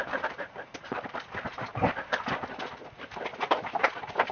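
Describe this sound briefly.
Border collie scrambling and pouncing while playing with a flirt-pole toy: a fast, uneven run of paw and claw taps and scuffs on the floor.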